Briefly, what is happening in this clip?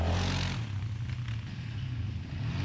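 Yamaha Raptor 700 sport ATVs' single-cylinder four-stroke engines revving and accelerating along a dirt trail, rising and falling in level as the quads go by.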